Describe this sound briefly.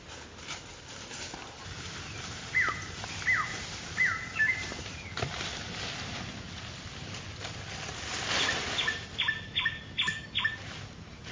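Forest birds calling: short downward-sliding chirps and fast runs of repeated high notes.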